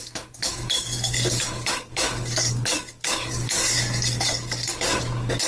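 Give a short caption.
Bamboo charcoal being pounded and crushed with a stick in a stainless steel bowl: rapid, irregular knocks and clinks against the metal, with the brittle charcoal cracking.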